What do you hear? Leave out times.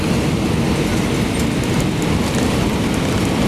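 Cabin noise inside an Airbus A320 on final approach and landing: a steady low rumble of engines and rushing air, with a faint steady hum.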